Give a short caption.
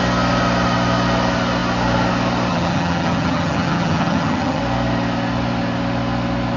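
Monarch 10EE lathe running on its thyratron-controlled DC spindle drive while it warms up after sitting idle for a month.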